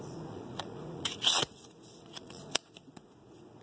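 A thin cardstock code card being torn apart by hand: a short rip about one and a half seconds in, with a few small clicks and crackles of the card around it.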